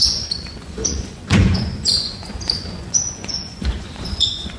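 Basketball shoes squeaking on a hardwood gym floor, many short sharp squeaks in quick succession, with the thud of a basketball bouncing on the court about one and a half seconds in.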